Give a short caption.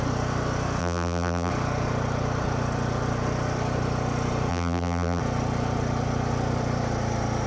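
Small petrol generator engine running steadily at constant speed, powering the pipe-welding equipment.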